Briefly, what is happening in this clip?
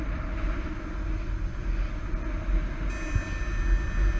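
Wind rushing over the camera microphone of a paraglider in flight. A flight variometer beeps over it.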